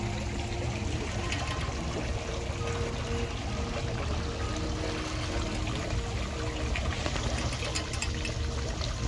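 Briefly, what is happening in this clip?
Water trickling and splashing steadily as thin streams and drops fall off the ledge of a decorative water feature into a shallow pool.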